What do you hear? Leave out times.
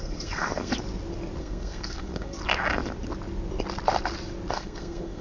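A taster sipping red wine and drawing air through it in the mouth.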